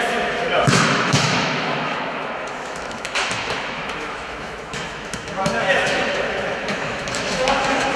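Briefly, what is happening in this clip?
Indoor futsal play: the ball is kicked and bounces on the hard court.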